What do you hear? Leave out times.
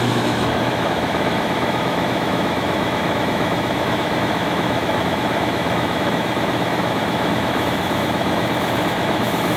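A hand file scrapes a few strokes across the edges of a steel power-planer blade.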